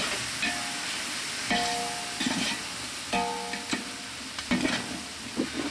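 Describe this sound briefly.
Tomatoes sizzling in hot oil with fried onions in a large metal pot, stirred with a perforated metal ladle that scrapes and clicks against the pot.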